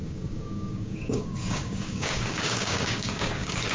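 Packaging rustled by hand: crinkling plastic and bubble wrap in a cardboard box. From about a second in it gives a run of soft crackles and scrapes.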